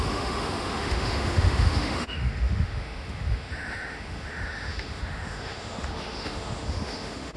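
Outdoor ambience by a canal: a steady hiss that cuts off about two seconds in, then a bird calling three times in quick succession, with faint chirps from small birds.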